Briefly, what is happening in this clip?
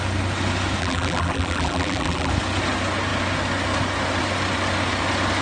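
Kubota PRO588 combine harvester running steadily as it cuts rice, its engine hum growing louder as it approaches.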